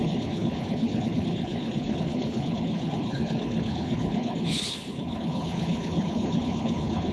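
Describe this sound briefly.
Nankai 6300 series electric commuter train pulling out of the station and gathering speed.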